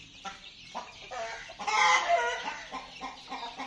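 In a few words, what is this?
chicken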